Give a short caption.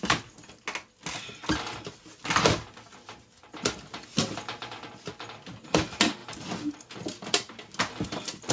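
Small steel biometric handgun safe being pried at the lid seam with a pry tool: irregular metallic knocks, clicks and scrapes as the tool is forced in and levered.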